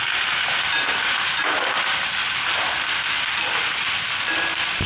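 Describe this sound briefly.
Chopped onions sizzling faintly in hot oil in a kadai, with a few scrapes of a metal slotted spoon stirring them.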